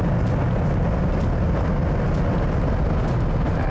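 Steady, dense roar of wind and tyres inside the cabin of a BMW M760Li travelling at close to 300 km/h.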